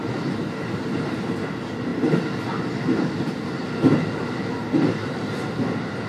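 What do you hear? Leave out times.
JR West Special Rapid electric train running at speed, heard from inside behind the cab: wheels knocking over rail joints and points in irregular clusters, over a steady running rumble with thin steady high tones.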